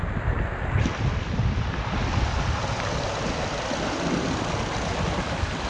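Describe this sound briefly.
Fast, shallow mountain stream rushing over rocks: a loud, steady rush of water with a low rumble.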